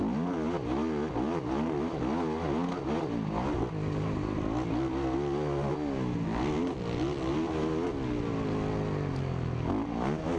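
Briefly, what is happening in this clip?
Racing quad's engine heard up close from on board, revving up and down over and over as the rider accelerates and backs off around a motocross track.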